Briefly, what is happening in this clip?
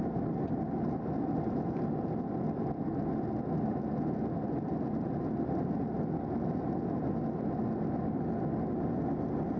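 Steady cabin drone of a Boeing 737-800 in cruise, heard inside the cabin beside the wing: the CFM56-7B turbofans and the airflow over the fuselage make an even, unchanging roar, with a few faint steady hums in it.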